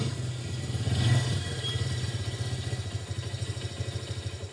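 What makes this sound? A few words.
motorcycle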